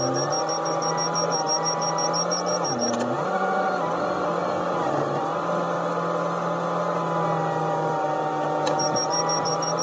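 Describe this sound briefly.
Backhoe loader's diesel engine running, heard from the cab, its pitch dipping briefly a few times as the machine manoeuvres.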